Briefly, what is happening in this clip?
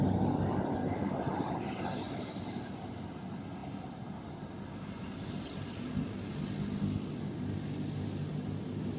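Lockheed L-188 Electra airtanker's four turboprop engines running as it taxis, a steady propeller drone.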